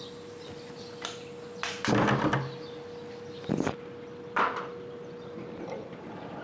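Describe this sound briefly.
Scattered knocks and clatter of a door being opened and handled.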